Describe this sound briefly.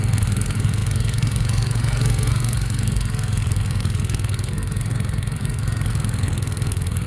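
Gasoline snowblower engine running steadily under load while its auger and chute throw snow.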